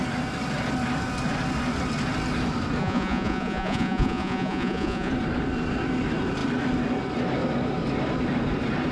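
John Deere small square baler running, driven by the tractor, its mechanism rattling over the tractor engine's steady drone.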